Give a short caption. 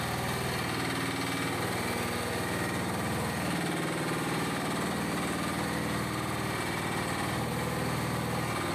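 Tigon TE10 HD mini excavator's engine running continuously, its note shifting a few times as the levers work the hydraulics.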